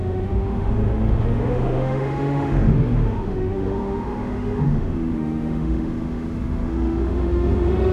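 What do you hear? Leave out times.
Lamborghini Aventador Roadster's V12 engine heard from inside the cabin while driving.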